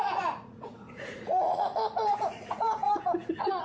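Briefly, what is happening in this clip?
Baby laughing.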